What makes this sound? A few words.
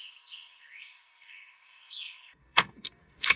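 bird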